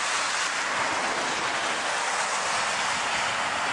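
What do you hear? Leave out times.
Road traffic passing on a wet, slushy road: tyres hissing through slush, swelling and fading several times as lorries and cars go by.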